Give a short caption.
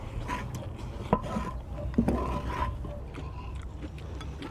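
Spoons and chopsticks clinking and scraping against bowls and a large round griddle pan as people eat fried rice from it: scattered short clicks and knocks, with a few brief ringing clinks.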